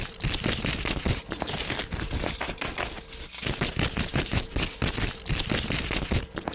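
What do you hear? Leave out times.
Dense, irregular crackling and clicking noise with a faint steady tone underneath, closing out a recorded track.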